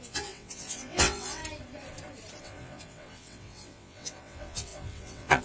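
Stainless steel bowl and plate clinking as vegetables are handled in them: a cluster of sharp clinks in the first second or two, then two loud ones near the end.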